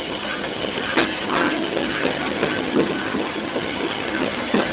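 Steam train running, heard from an open carriage window: a steady hiss of steam with sharp knocks of the running train about twice a second.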